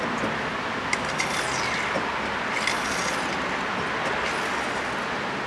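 Brake fluid and air hissing and sputtering in a few short bursts through an open brake bleeder screw during bleeding, over a steady background hum of traffic.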